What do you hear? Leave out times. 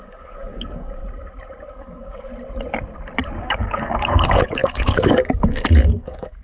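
Water sloshing and gurgling in irregular surges, with knocks and low thumps, and a faint steady hum of several tones underneath.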